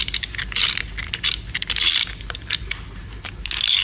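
Ratchet wrench clicking in short, irregular bursts as it runs the indicator bolt down into the top of a plug valve's plug.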